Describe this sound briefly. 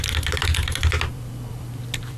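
Typing on a Space65 mechanical keyboard with lubed Tealios V2 67g linear switches, a carbon fibre plate and GMK ABS keycaps, set on a desk mat.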